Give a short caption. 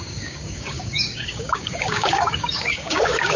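River water sloshing and splashing in irregular bursts as someone wades chest-deep through a flowing river.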